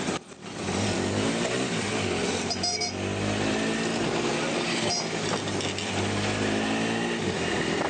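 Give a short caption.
Auto-rickshaw (tuk-tuk) engine running while riding in city traffic, its pitch rising and falling with the throttle.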